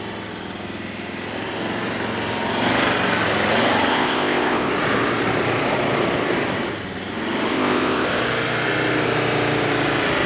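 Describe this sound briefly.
Ford Endeavour (Everest) SUV engine revving hard as it drives sideways across a sand dune with its wheels spinning and throwing sand.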